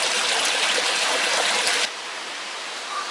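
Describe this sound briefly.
Water falling from the spout of a shrine purification fountain (temizuya) into its stone basin, splashing steadily.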